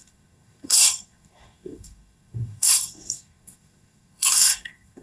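Steel spoon scraping and clinking against a small metal pan while spooning out tempering. Three short scrapes about two seconds apart, the last the loudest, with a sharp clink at its start.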